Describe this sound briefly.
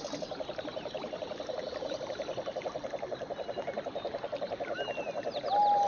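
A steady, rapid pulsing trill from a chorus of calling animals.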